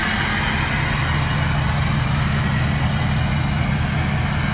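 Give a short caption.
A vehicle engine idling steadily, an even low hum with no revving.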